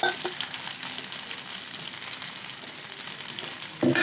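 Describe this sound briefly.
Marinated chicken leg pieces sizzling in oil in a kadai, with a spoon spreading the masala over them.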